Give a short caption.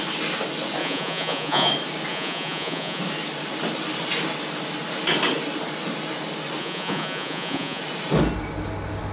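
Kitchen tap running into a stainless-steel sink during dishwashing, with scattered clinks and knocks of dishes and pans.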